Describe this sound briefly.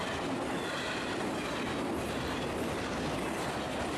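A CSX diesel freight locomotive's air horn sounds three blasts for a grade crossing, the last one long, and it drops in pitch as the locomotive passes. The horn gives way to the loud rumble and clickety-clack of the intermodal cars rolling by at speed.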